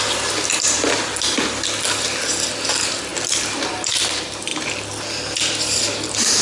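Close-miked mukbang eating sounds of people eating rice and meat curry by hand: chewing, scattered short wet clicks and smacks, and fingers squishing rice on a banana leaf. One louder, longer sound comes near the end.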